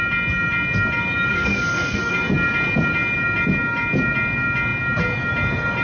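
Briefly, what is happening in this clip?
A Coaster commuter train led by an F59PHI locomotive.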